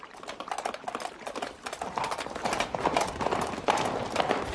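Several horses galloping on a dirt road, a rapid clatter of hoofbeats that grows louder over the first few seconds as they approach.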